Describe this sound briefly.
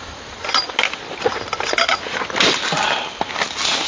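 Hard clicks and knocks of a tarp pole and its carry bag being handled, the pole's sections clacking as it is pulled out and set up.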